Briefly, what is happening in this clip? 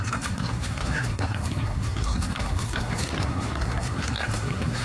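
A dog lapping goat milk from a stainless steel bowl: a fast, steady run of wet tongue clicks against the liquid and the metal.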